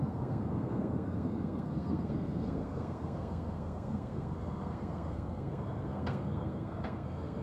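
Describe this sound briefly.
Steady low rumble of a passing cruise ship's diesel engines.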